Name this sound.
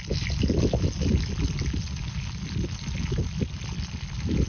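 pouring liquid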